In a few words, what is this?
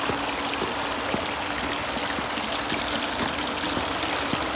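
footsteps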